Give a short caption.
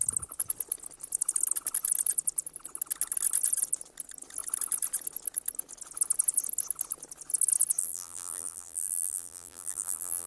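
Bats squeaking: rapid, very high-pitched chirps and clicks in bursts with short pauses between them.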